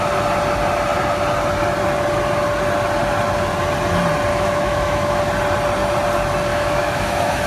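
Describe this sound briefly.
Single-stage plastic compactor granulator machine running steadily: an even whirring mechanical noise with a constant mid-pitched whine.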